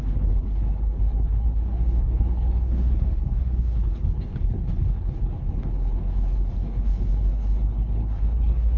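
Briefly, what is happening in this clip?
Car driving along a mountain road: steady low rumble of engine and road noise, with a faint steady hum above it.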